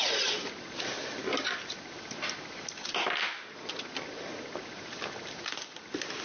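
Tape pulled off its roll with a screech that falls in pitch, then scissors cutting the strip of tape: a loud rasp about three seconds in and a few short snips near the end.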